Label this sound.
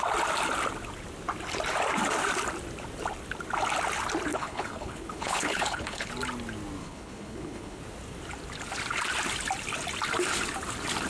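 water splashing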